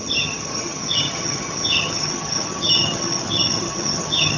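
Insects chirping: a steady high-pitched chorus with a short double chirp repeated evenly, a little more than once a second.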